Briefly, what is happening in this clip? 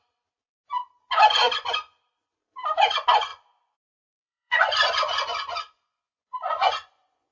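Turkey gobbling over and over.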